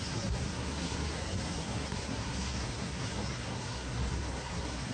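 Steady rush of wind and water past an X Shore electric boat running at speed, with wind buffeting the microphone; the electric drive adds no clear engine note. A single low thump comes about half a second in.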